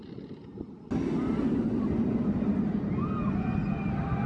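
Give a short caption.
Bolliger & Mabillard hyper coaster train running along its steel track.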